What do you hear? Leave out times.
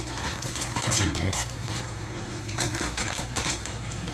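Gift-wrap paper crinkling and crackling in short, scattered bursts as it is handled and torn.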